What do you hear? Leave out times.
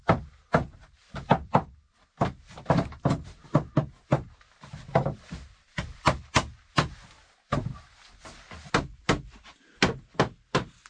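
Pine floorboards being knocked into place with a hammer.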